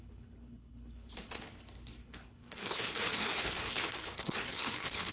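Thin plastic screen-protection film crinkling and crackling as it comes off a TV screen and is handled. It starts with a few light clicks, then turns into a dense, rapid crackle about two and a half seconds in.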